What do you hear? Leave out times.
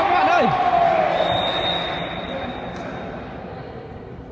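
Volleyballs being hit and bouncing on a sports-hall floor, a string of sharp smacks that ring in the big hall.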